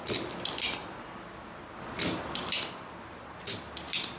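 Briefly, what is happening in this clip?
Hand tools and small hard objects being picked up and set down on a workbench: a string of irregular sharp clicks and clacks, about twenty in all.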